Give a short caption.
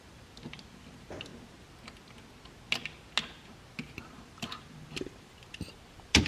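Die-cast Hot Wheels cars clacking and clicking against the plastic track and starting gate as they are set into the lanes.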